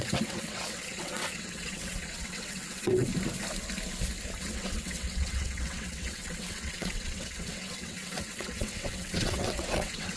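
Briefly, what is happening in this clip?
Water splashing and trickling, as in washing by hand at a tap or basin, with scattered sharp knocks.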